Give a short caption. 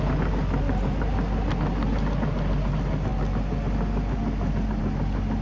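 Cat 313F excavator's diesel engine running steadily at an even pitch as the machine drives in.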